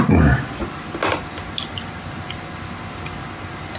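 A toddler eating: a brief vocal sound at the start, then one sharp click about a second in and a few faint ticks of chewing and fork handling.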